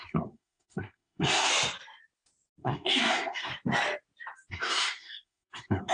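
A woman breathing hard during skater jumps: sharp, noisy exhales and gasps about once a second, with a few short thuds of her feet landing.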